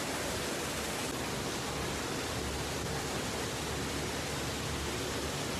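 Steady rushing of flowing hot-spring water beside a steaming pool.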